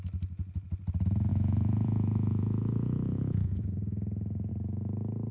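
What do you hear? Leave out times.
Brand-new YCF Pilot 150e pit bike's single-cylinder four-stroke engine running and being ridden, its pitch rising and dropping several times as it is revved up and eased off.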